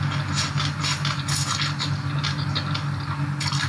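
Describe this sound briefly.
Close-up eating sounds: chewing and crunching of papaya salad, with scattered short clicks and crunches.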